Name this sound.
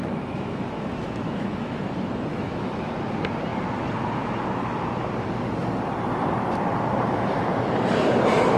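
diesel locomotive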